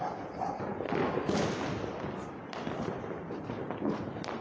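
Diwali firecrackers going off around the neighbourhood: several sharp bangs, the loudest about a second in, over a steady rumble and crackle of more distant bursts.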